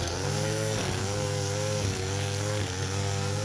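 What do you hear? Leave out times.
Two-stroke string trimmer, an Echo SRM-225, running at cutting speed while edging the lawn.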